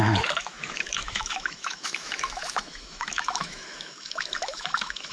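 Water trickling and dripping from a mesh keep net as it is lifted out of the river, with many small drips and ticks.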